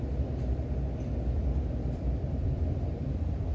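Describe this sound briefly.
Steady low rumble inside a moving REM light-metro car, from its wheels and running gear on the track.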